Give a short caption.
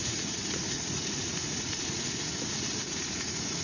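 Beef chuck flap sizzling on a hot pan.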